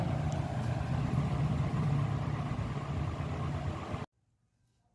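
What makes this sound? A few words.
rumble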